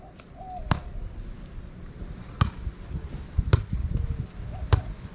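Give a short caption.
A volleyball knocked back and forth in a beach rally.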